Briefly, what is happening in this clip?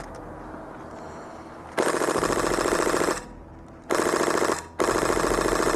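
Airsoft rifle firing on full auto in three bursts of rapid shots.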